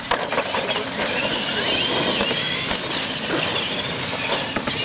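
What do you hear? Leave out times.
Two electric R/C monster trucks racing on concrete: their motors and gears whine, the pitch rising and falling with the throttle, over tyre noise. A few short knocks come as they go over the ramps.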